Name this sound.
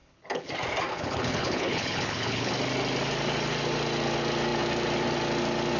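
lawnmower engine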